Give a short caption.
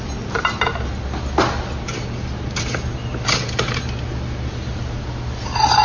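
Light kitchen clatter: a few scattered clinks and knocks of a spatula and plates on a counter.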